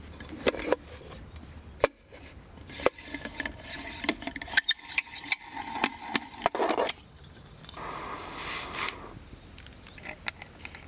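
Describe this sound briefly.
Hands handling a round wooden mosquito-coil holder and its cloth drawstring bag: cloth rustling, wood scraping, and a scattered series of sharp clicks and knocks.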